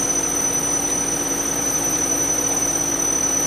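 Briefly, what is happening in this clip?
Diamond America TF200 twin-feed extruder running steadily as its twin screws draw chunks of silicone into the feed section. The machine's drive gives a constant hum under a steady high whine.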